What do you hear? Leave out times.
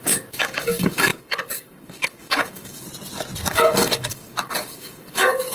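Irregular short clicks, knocks and scrapes of hand tools and metal parts as a Shimano BR-M355 hydraulic disc brake is being removed from a mountain bike.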